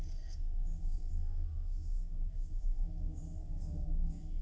one of thick metallic cables holding TV tower. contact microphone recording. to my surprise I've discovered not only hum and creak of the cable, but also some radio...